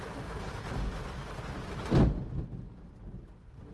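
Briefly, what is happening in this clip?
Heavy rain hissing on the car.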